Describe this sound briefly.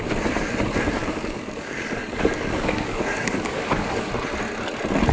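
Giant Trance E+3 electric mountain bike being ridden over a trail: steady rolling tyre and wind noise, with frequent small knocks and rattles from the bike on rough ground.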